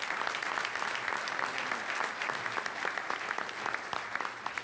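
Audience applauding steadily, a dense patter of many hands clapping, welcoming a speaker to the podium.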